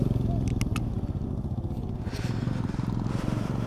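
TVS Apache RR310's single-cylinder engine idling steadily, its firing pulses even and unchanging. A couple of sharp clicks come about a second in.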